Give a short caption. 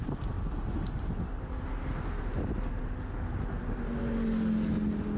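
Steady low wind rumble on the microphone of a moving bicycle.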